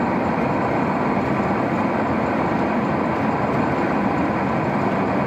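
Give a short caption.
Homemade plywood speaker cabinets playing a loud, steady rushing noise from a test-signal generator.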